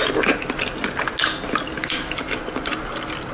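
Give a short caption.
Close-miked eating sounds of a person eating a seafood boil: chewing and biting, with irregular soft clicks and crunches.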